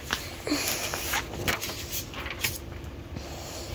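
Handling noise: scattered light knocks and rustles as the phone and nearby objects are moved about, over a faint steady hum.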